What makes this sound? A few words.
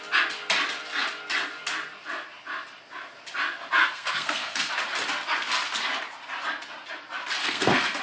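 dog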